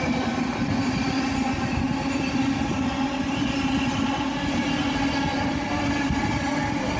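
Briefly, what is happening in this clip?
InterCity 125 (HST) Class 43 power car's diesel engine running with a steady drone and a strong low tone, over the rumble and clatter of the train's wheels on the rails.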